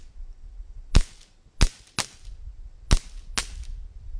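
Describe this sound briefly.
Suppressed Ruger Mark IV .22 LR pistol firing 40-grain Aguila rounds: sharp, short cracks in quick strings of several shots, with brief pauses between strings.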